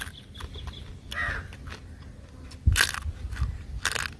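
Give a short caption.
Cooked crab shell cracking and crunching as a person bites and chews crab, with sharp cracks scattered through.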